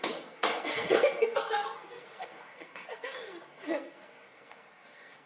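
Girls laughing, with a few sharp knocks near the start.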